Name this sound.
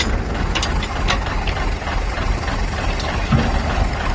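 diesel engine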